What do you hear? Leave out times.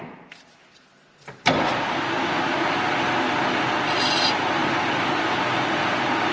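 Metal parts and tools knocking and clattering on a workbench, with a few short noisy stretches.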